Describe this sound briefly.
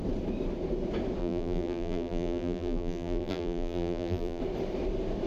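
81-760A/761A 'Oka' metro train running between stations, heard from inside the car: a loud, steady rumble of wheels on rail and running gear.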